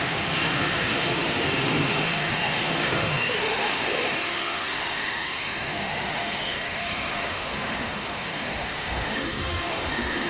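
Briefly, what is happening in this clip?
Two EGO cordless battery leaf blowers running, blowing water off a car's wet bodywork with a steady rush of air.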